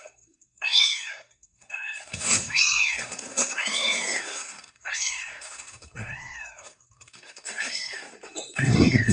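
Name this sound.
kitten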